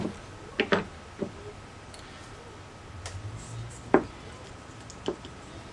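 About half a dozen light knocks and clicks, spaced irregularly, as firm leather-hard clay slabs and a slip brush are handled and set down on a worktable.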